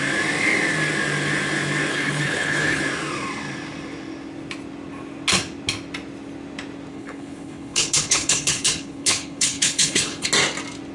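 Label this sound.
stand mixer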